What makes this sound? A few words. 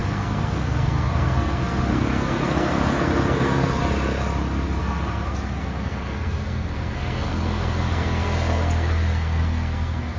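engine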